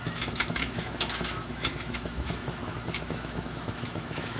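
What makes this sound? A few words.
plastic bag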